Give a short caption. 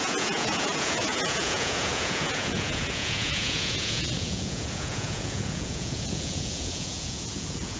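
Surf washing in and out over a wet shell-gravel beach, the hiss swelling and easing with each wave, over a low rumble of wind on the microphone.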